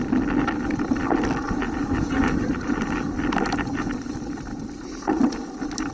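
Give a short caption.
Mountain bike rolling downhill over a leaf-covered dirt trail: a steady rumble of tyres and wind with frequent sharp knocks and rattles as it goes over bumps.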